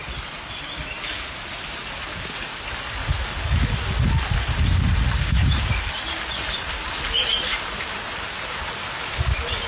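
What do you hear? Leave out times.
Water of a small waterfall splashing and pattering steadily down mossy rock into a pool, with small birds chirping now and then.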